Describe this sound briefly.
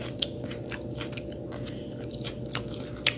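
A person chewing a spoonful of crab basil fried rice close to the microphone: faint, irregular soft mouth clicks over a low steady hum.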